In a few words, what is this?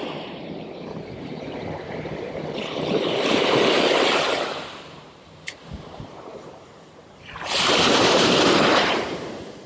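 surf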